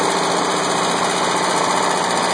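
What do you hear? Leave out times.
Onan JC 12.5 kW engine-driven generator set running steadily under load, powering the house.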